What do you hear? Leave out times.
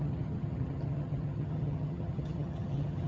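A ship's engine running steadily, a low drone.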